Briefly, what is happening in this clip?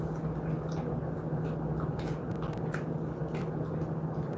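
A dog chewing and licking at a dried chicken-and-pollack treat stick: faint, irregular wet clicks and smacks, over a steady low hum.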